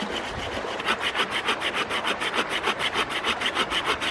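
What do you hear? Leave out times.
Bahco folding saw cutting through a branch with fast back-and-forth strokes, in two spells with a pause between, over the steady rush of a creek.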